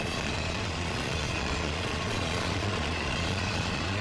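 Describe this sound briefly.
Freight train cars rolling past on the rails: a steady rumble and clatter of wheels with faint squealing tones from the wheels.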